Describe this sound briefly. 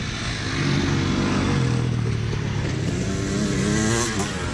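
Dirt bike engines revving hard as the bikes accelerate up a sandy track, the engine note climbing and falling through the gears.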